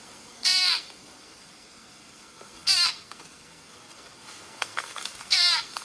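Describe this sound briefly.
Frog screaming in distress while a snake holds it.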